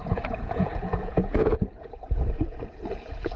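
Underwater sound from a camera held under the water of a swimming pool: muffled bubbling and gurgling with irregular low thuds as the swimmer moves.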